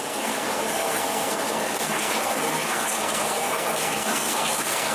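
Water running steadily from a bathtub faucet into a filling tub.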